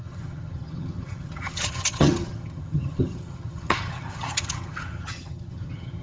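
Savannah kittens' paws scampering on a hardwood floor, with a cluster of sharp knocks and a couple of heavier thumps about one and a half to four and a half seconds in as the cats bump into the camera. A steady low hum runs underneath.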